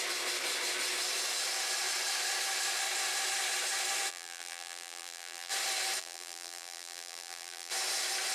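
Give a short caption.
Bandsaw blade ripping lengthwise through a round, bark-covered log, making a steady cutting noise with a faint whine.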